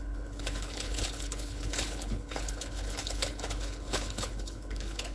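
Plastic bag of brown sugar crinkling and rustling in gloved hands as it is picked up and opened: faint, scattered small crackles. A low steady hum runs underneath.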